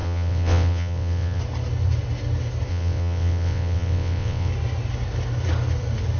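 A steady low hum of a running motor, with a few faint taps.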